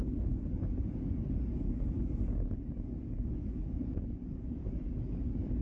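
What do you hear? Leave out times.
Steady wind rumble on the microphone of a GoPro Hero Session riding on a road bike at speed in a cycling bunch.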